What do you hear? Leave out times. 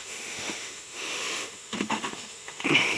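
Handling noises as a plastic bottle of fuel mix is picked up: small clicks, scuffs and rustles.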